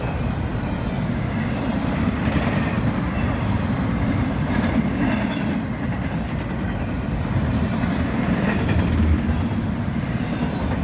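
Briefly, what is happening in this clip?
Loaded double-stack intermodal well cars rolling past close by: a steady, loud noise of steel wheels running on the rails, with clacks of the wheels over the track.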